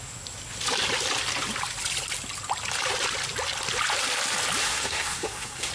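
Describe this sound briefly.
Water splashing and sloshing in a pool as macaques swim and scramble at its stone edge. It comes in several bursts.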